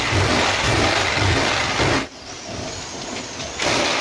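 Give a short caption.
Corded hammer drill biting into a concrete wall in repeated bursts, pecking shallow key holes to roughen the smooth, painted surface so cement render will grip before tiling.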